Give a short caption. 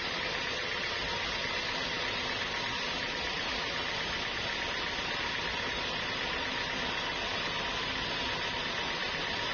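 Band sawmill ripping lengthwise through a large mahogany log: the saw and its drive run steadily under load, with a constant high whine.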